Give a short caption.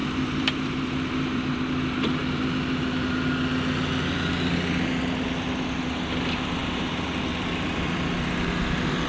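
New Holland T7 tractor's diesel engine running with the plough lifted.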